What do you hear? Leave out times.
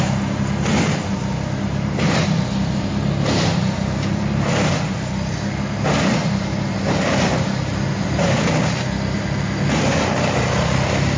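A Ditch Witch SK1550 mini skid steer's engine and a wood chipper's engine run together.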